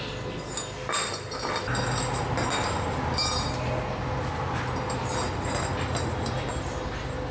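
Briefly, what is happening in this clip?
Homemade arc welder, built from a rewound ceiling-fan motor stator fed by a battery, crackling steadily with a faint hum as it welds square metal tube.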